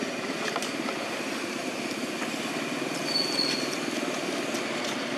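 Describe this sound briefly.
Steady low hum of motorbike engines.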